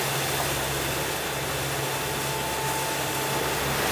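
Inboard diesel engine of a Neel 43 trimaran running steadily at about 2,000 RPM while motoring at cruising speed, a low even hum under a steady hiss.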